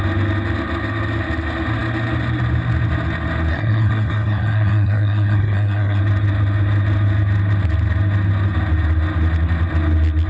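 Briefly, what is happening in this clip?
The engine of a small open vehicle running hard under throttle, with wind rushing over the microphone.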